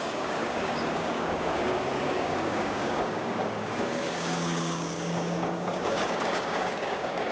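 Melbourne W-class tram running past on street track: steady running noise of its wheels and motors, with a steady hum about halfway through and a run of clicks from the wheels on the rails near the end as it goes by close.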